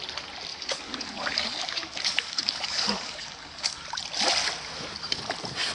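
An oar rowing an inflatable boat through river water: a swishing splash with each stroke, about every second and a half, with a couple of sharp knocks in between.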